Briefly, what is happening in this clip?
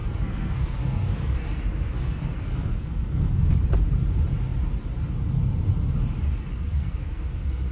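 A car driving, heard from inside the cabin: a steady low rumble of engine and tyre noise.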